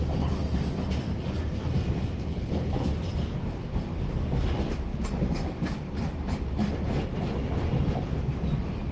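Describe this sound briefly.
Locomotive-hauled container freight train passing close by, its wagons' wheels rumbling and clicking rapidly over rail joints.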